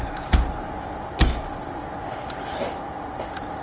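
A few scattered keystrokes on a computer keyboard as a chip name is typed in: three sharper clicks in the first second and a half, then fainter taps.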